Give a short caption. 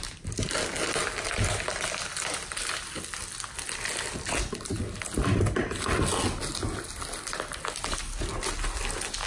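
Slime ASMR.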